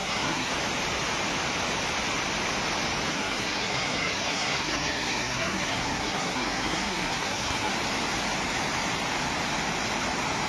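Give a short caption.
Floodwater of the swollen Alaknanda river rushing in a steady, unbroken noise.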